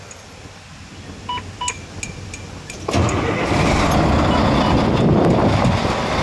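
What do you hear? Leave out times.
Volvo 780 semi truck's diesel engine: two pairs of short dash warning beeps with the key on.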